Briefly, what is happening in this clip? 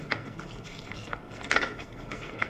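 Scattered light clicks and knocks of a polisher's backing pad being handled and fitted onto the spindle of a rotary polisher.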